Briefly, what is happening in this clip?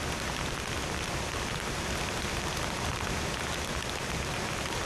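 Heavy rain falling steadily: a dense, even hiss scattered with many small ticks of drops striking close by.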